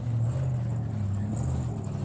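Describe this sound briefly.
Rock-crawling buggy's engine working at low revs as it climbs over boulders.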